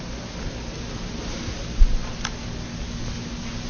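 Steady hiss and low hum of a recording or sound-system line, with one short low thump about halfway through and a faint click soon after.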